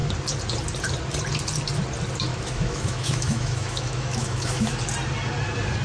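Spiced tuba vinegar poured from a bottle onto milkfish in a stainless steel pan, splashing and pattering from about half a second in until it tapers off near the end. A low steady hum runs underneath.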